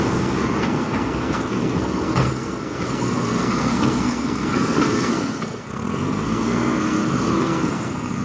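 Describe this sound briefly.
JCB backhoe loader's diesel engine running hard while the machine pushes soil.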